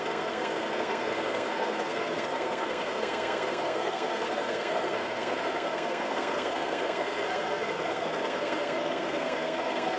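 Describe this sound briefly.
Film projector running with a steady mechanical whir, as it plays a home-movie reel.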